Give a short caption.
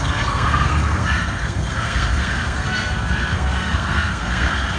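Birds calling now and then, faint, over a low steady rumble.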